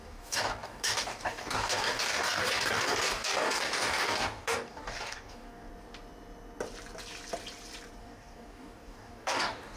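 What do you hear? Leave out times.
A hand masher knocking and scraping in a pot of boiled potatoes with hot milk and butter as they are mashed.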